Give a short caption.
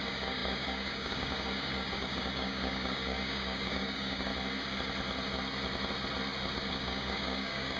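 Craftsman 5 hp two-stroke snowblower engine running steadily on a test run after its carburetor repair, holding an even speed throughout.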